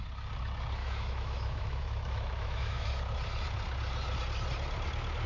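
Massey Ferguson 35's three-cylinder diesel engine running steadily while the tractor pulls a two-furrow mounted plough through stubble.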